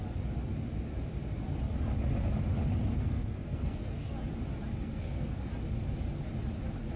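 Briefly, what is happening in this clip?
Ride noise inside an Alstom MOVIA R151 metro car running into a station and slowing to a stop: a steady low rumble from the running gear.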